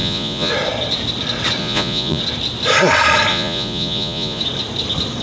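Insects singing with a steady, high-pitched trill, with a short human vocal sound about two and a half seconds in.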